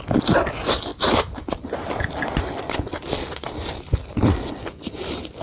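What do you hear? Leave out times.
Close-miked eating by hand: wet chewing, crunches and lip smacks of a man eating lamb curry and rice, in irregular bursts.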